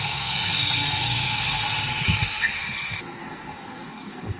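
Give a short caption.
Table saw running and cutting a fibreboard panel.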